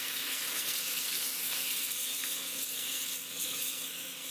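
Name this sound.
grill sizzle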